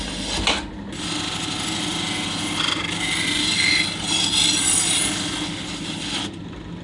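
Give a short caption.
Hot forged steel being cooled in water.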